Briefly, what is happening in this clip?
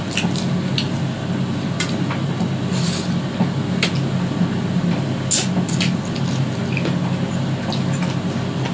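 A steady low hum, with scattered soft clicks and crackles of chewing and of roast chicken being torn apart by hand.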